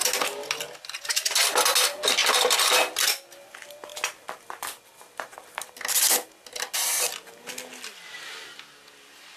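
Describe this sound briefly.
Irregular clattering and knocking as a snowmobile battery and its hold-down parts are handled and set into the battery tray, with short bursts from a cordless drill fastening them.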